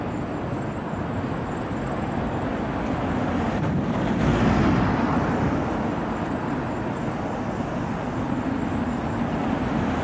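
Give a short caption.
Diesel single-deck buses pulling away from a bus station, with cars passing several times.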